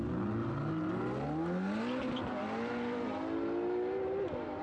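Ferrari LaFerrari's V12 hybrid and Ferrari 488 Pista Spider's mid-engined V8 launching together at full throttle in a drag race. Engine pitch climbs hard through the gears, dipping at each upshift, about one and a half, three and four seconds in.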